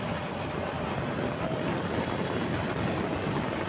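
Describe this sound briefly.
Heavy wind noise buffeting the microphone of a camera on a moving motorcycle, with the Yamaha Serow 250's single-cylinder engine running faintly underneath.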